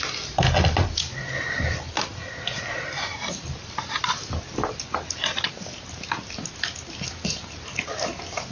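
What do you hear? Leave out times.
Several kittens eating soft cat food, making irregular wet chewing and smacking clicks.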